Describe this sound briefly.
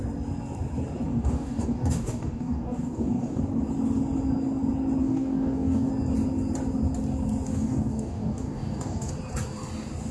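Trolleybus ride heard from inside.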